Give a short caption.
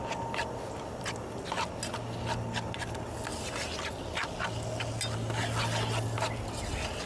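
Food frying in a small pan.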